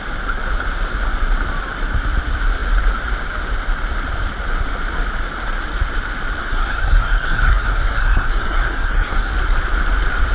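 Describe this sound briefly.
Steady rush of flowing stream water, with a low rumble underneath.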